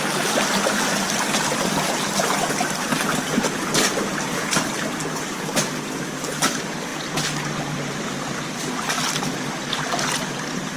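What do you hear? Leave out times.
Shallow creek water trickling over rocks and gravel, a steady rushing hiss.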